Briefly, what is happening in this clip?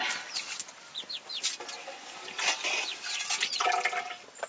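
Domestic chickens clucking.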